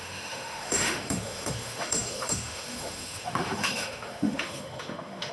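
Claw hammer driving nails into a concrete block wall: a quick run of about five sharp blows about a second in, then a few lighter taps later.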